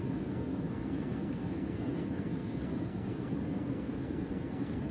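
Airplane in flight heard from inside the cabin: a loud, steady rumble of cabin noise.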